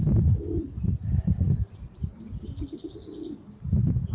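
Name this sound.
pigeon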